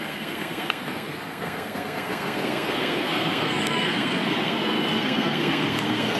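Mitsubishi Crystal Mover automated people-mover train on rubber tyres pulling into the platform. Its steady running noise grows louder from about halfway through as the car comes alongside.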